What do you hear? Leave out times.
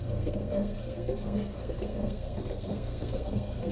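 Oil sloshing and splashing inside the open crankcase of a McDonald Super Diesel stationary engine as the crank is slowly turned over by hand, with irregular small wet gurgles over a steady low hum.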